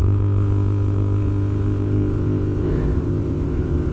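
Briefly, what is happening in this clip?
Kawasaki ZX-10R's inline-four engine with an aftermarket exhaust running loud and steady at low revs as the bike rolls slowly along, its pitch holding nearly level.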